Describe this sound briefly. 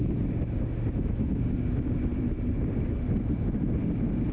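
Triumph Scrambler 900's parallel-twin engine running steadily at cruising speed, with wind rushing over the microphone.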